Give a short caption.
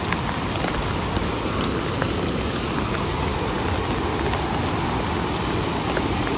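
Heavy rain falling steadily on an umbrella, mixed with the steady rush of a rocky mountain river in spate.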